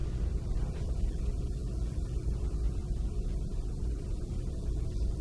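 Room tone: a steady low hum with faint hiss, no speech.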